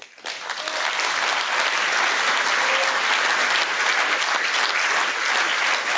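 Large audience applauding. The clapping swells within the first second and then holds steady.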